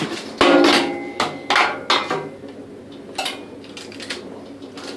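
A series of sharp knocks and clinks from hard objects being handled, some with a short ringing tail. The loudest comes about half a second in, and softer taps follow.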